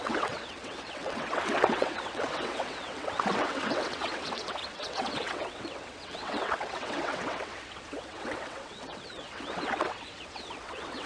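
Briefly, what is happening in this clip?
Hands kneading sticky bread dough in a metal bowl.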